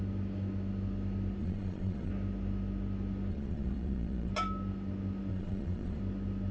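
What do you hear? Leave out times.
A steady low hum.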